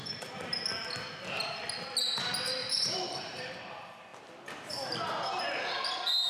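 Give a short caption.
Youth basketball game in a school gym: the ball bouncing on the hardwood floor, sneakers squeaking, and the voices of players and spectators.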